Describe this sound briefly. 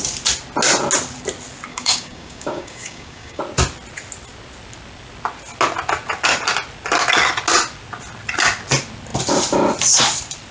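Small plastic zip bags of diamond painting drills rustling and crinkling as they are handled, in short scattered bursts with a few sharp clicks.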